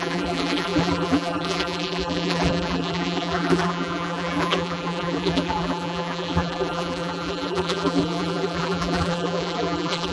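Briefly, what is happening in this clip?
Large model train running on its track: a steady rolling rumble broken by many short clicks from the wheels.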